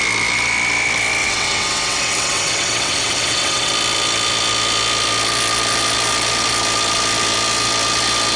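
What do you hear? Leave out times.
JSD Hope cordless impact wrench hammering continuously under full load against a hydraulic test rig.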